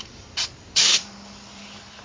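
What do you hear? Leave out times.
Foam generator starting up and running.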